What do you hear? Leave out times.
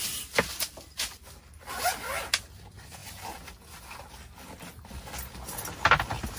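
Gear being handled: a series of short scraping, rustling sounds with a few sharp clicks, the loudest ones late on.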